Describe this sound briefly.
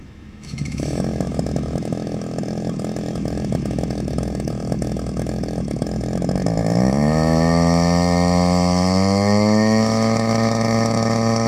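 Unmanned agricultural spraying helicopter starting up.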